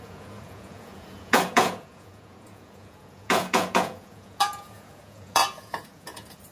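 Metal kitchenware clanking against a cooking pan: a string of sharp clanks in small groups, two, then three, then single knocks, one ringing briefly, with a few lighter taps near the end.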